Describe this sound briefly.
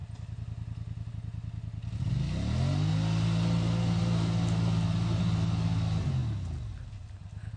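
Polaris ATV engine stuck in deep mud, revved hard to drive it out.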